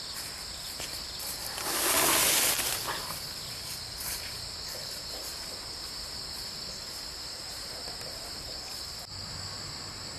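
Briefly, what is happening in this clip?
Steady high-pitched chorus of insects chirring.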